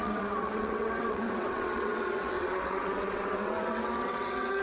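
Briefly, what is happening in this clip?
Formula 1 cars with 1.6-litre turbocharged V6 hybrid engines running past on a wet track on the formation lap, one after another, their engine notes rising and falling continuously as they go by.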